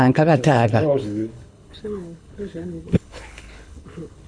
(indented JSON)
{
  "title": "BaTonga Museum, Binga, Zimbabwe - Janet and Luyando - colours of beets...",
  "date": "2012-11-12 11:40:00",
  "description": "…. during our following conversation, Janet is putting on various artifacts and parts of a bride’s beets costume while she’s explaining and telling stories of rituals and customs.… towards the end of this long real-time take, she mentions also the women’s custom of placing red beets on the bed, indicating to her husband that she’s in her menstrual cycle … (this is the image that you can hear the painter Agness Buya Yombwe in Livingstone refer to…)\n(in ChiTonga with summary translations)",
  "latitude": "-17.62",
  "longitude": "27.35",
  "altitude": "609",
  "timezone": "Africa/Harare"
}